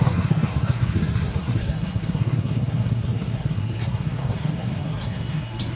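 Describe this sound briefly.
A low motor-engine rumble, rising and falling in level.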